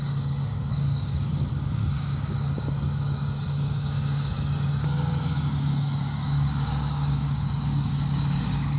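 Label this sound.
farm machinery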